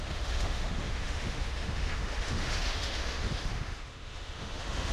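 Small sea waves washing and breaking over a shallow rocky shore, swelling and easing, with wind rumbling on the microphone.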